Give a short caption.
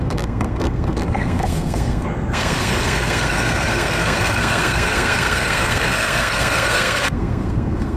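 Cordless drill boring into an ABS plastic pipe end cap.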